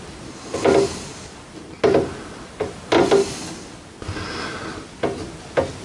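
Hand screwdriver backing out a small retaining screw from the metal faceplate of an X-USB expansion card in a Behringer X32 mixer: a series of short, irregular clicks and light scrapes as the screw is turned and the driver re-gripped.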